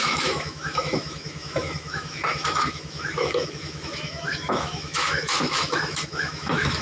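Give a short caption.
Kitchenware being handled: irregular clinks and knocks of pots, pans and utensils, a few at a time, over a steady low hum.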